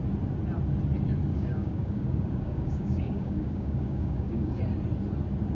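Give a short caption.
Inside an electric passenger train drawing into a station and stopping: a steady low rumble of wheels on rail with motor hum and a few faint clicks.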